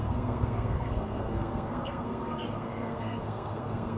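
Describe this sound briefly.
Distant helicopter hovering with an underslung load, a steady low drone, with small birds chirping faintly over it.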